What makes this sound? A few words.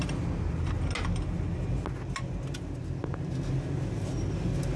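metal tool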